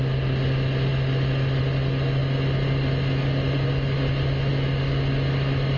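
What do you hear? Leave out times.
Motorcycle engine running at a steady cruising speed, heard from on board, with an unchanging low drone over the rush of wind.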